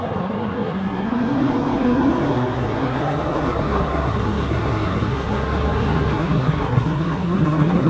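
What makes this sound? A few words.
car engine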